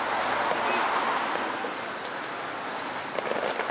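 Fireworks display: a broad rush of noise swells and eases, then a rapid run of crackling pops begins near the end.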